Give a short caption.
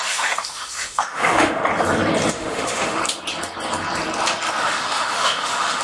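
A metal ladle scraping and knocking in an iron kadhai.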